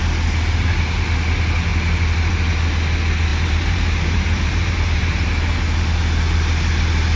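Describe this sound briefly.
City bus engines idling at the station bays, a steady low hum with an even rush of noise over it.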